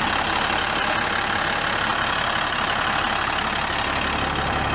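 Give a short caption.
International DT530 8.7-litre inline-six turbo diesel in a dump truck, idling steadily.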